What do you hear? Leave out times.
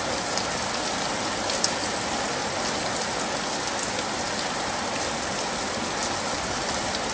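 Steady rain: an even hiss with scattered fine drop ticks, growing slightly louder.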